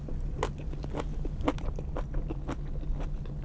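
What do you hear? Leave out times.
Close-miked chewing of soft, saucy meat: many quick wet mouth clicks and smacks, with a few longer, louder wet noises now and then. A faint steady hum runs underneath.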